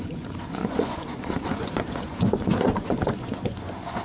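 A quick run of hollow knocks and clatter against a plastic fishing kayak as a landing net and a just-caught fish are brought aboard, starting about halfway through, with one more knock near the end.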